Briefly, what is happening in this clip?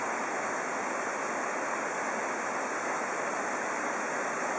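Small waterfall cascading over rock into a pool: a steady rush of falling water.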